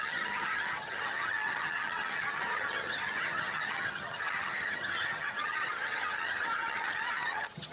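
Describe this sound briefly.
A large flock of geese flying overhead, many birds honking at once in a dense, continuous chorus.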